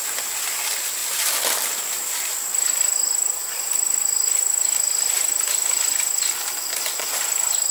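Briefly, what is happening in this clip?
Rustling and crackling of fan-palm leaves being handled and laid on a bamboo roof frame.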